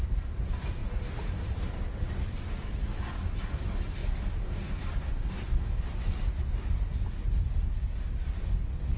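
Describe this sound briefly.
Freight train's covered hopper cars rolling past, steel wheels clattering over the rails in a steady stream of clicks over a low rumble.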